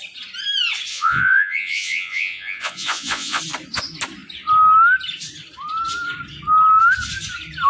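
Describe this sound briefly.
Indian ringneck parakeet calling: short rising whistles and long runs of arched, repeated squawks.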